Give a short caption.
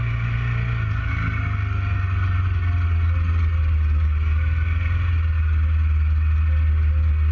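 Ducati 900 SS's air-cooled V-twin engine running under the rider, heard from a camera mounted on the bike.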